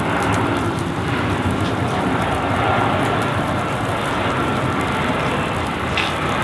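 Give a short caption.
Fire burning across a tabletop model village on cotton-wool snow: a steady crackling rush of flames, with a few sharp pops now and then.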